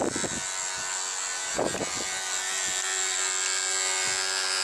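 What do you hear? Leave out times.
Battery-powered oscillating electric toothbrush motor buzzing steadily as it drives a plastic paddle on a toy boat, with repeated gusts of wind on the microphone.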